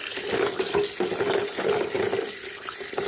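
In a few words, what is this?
running water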